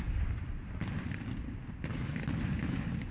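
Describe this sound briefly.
Aerial firework shells bursting in a dense, nonstop barrage.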